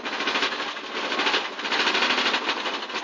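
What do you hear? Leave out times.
Big Thunder Mountain Railroad mine-train roller coaster climbing a lift hill, heard from a seat on the train: a loud, rapid, continuous clatter of the lift chain and the anti-rollback ratchet under the cars.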